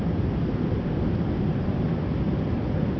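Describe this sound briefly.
Steady rushing of fast-flowing river water, a dense even noise with no breaks.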